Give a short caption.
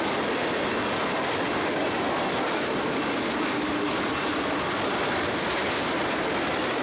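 Loaded freight cars of a heavy manifest train, tank cars and covered hoppers, rolling steadily past close by, their steel wheels running loudly over the rails.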